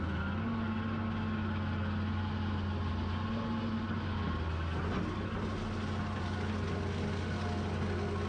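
Diesel engine of a John Deere excavator running steadily under hydraulic load while its boom-mounted toothed mulching head grinds brush and small trees, the engine note shifting slightly up and down a few times as the load changes.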